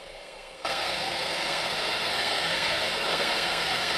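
A SEAT car running in an anechoic test chamber: a steady rushing hiss with a faint low hum, starting abruptly about a second in, with no echo.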